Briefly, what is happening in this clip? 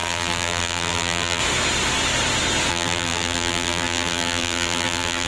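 Band sawmill running with its blade cutting lengthwise through a teak log: a steady machine drone under a hiss of sawing.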